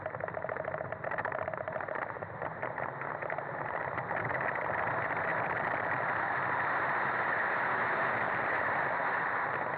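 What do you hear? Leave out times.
Fiat Punto HGT driven hard on a rally sprint: engine running under load, mixed with heavy wind and road noise on a camera mounted outside on the car. The sound dips briefly a few times.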